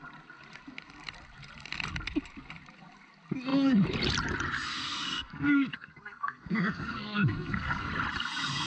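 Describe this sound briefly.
Scuba regulator breathing underwater: hissing inhalations through the demand valve alternating with gurgling bursts of exhaled bubbles.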